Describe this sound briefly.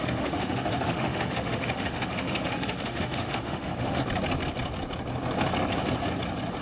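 Engine of a wood chipper running steadily.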